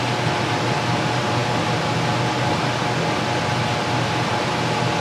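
CWI Dust FX 1400 CFM shop air cleaner running at its top fan speed: a steady rush of air over a low hum.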